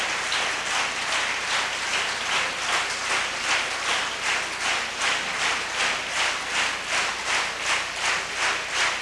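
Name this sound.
applause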